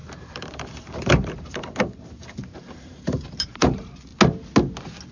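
Plastic door-handle trim on a Mercedes T1N Sprinter door panel knocking and clicking as it is pressed back into its clips by hand: about six sharp clicks, the loudest about four seconds in.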